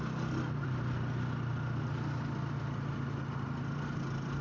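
Engine of a moving passenger vehicle, heard from inside: a steady low hum with road noise, without change.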